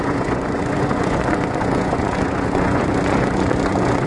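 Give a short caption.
Kawasaki KLR650's single-cylinder four-stroke engine running under way, with heavy wind rushing over the handlebar-mounted phone's microphone.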